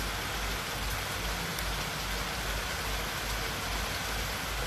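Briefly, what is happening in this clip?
Steady, even background hiss with a fluttering low rumble underneath and no distinct events.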